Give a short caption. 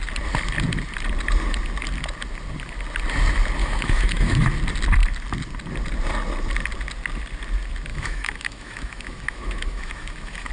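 Snow swishing under a rider sliding through soft snow, picked up by a helmet camera, with wind on the microphone. Scattered low thumps from bumps in the run.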